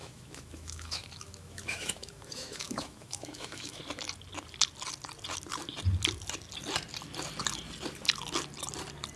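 Close-up eating sounds of two people: crunching bites of raw red onion and chewing of fried bhatura, a run of small crisp clicks and crackles. A dull thump about five and a half seconds in.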